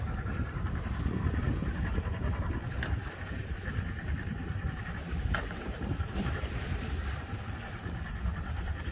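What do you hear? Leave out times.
Steady rumble of a small open fishing boat under way, with wind on the microphone and water against the hull. A few short knocks, as the trammel net is paid out over the side.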